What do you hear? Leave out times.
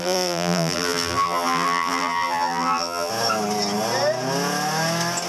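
Rally car engine heard from inside the cabin, its revs rising and falling through gear changes and a corner.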